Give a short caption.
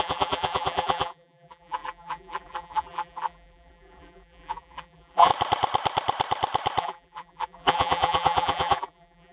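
Electric airsoft STG 44 replica firing about six long full-auto bursts, each a rapid even rattle of sharp cracks, with short pauses between them. Fainter scattered cracks come in the gaps between bursts.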